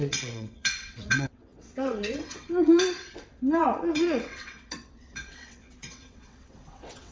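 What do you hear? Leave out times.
Spoons and forks clinking against ceramic plates and bowls as several people eat, many small clinks throughout.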